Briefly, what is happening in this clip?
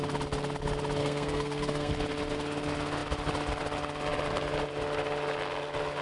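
Rotorway kit helicopter running at flight power: a steady, unbroken drone of engine and rotor, with a few steady tones over a dense rushing noise.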